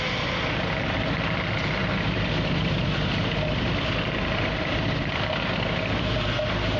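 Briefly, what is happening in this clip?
Steady, unbroken din of sawmill machinery running.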